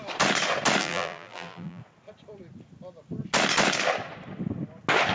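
Rifle fired five times: two shots about half a second apart, a pause, another quick pair, then a single shot near the end, each crack followed by a short echo.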